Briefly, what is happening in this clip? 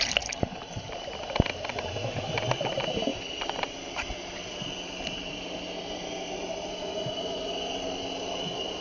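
Water heard through a camera dipped under the surface: muffled sloshing and gurgling.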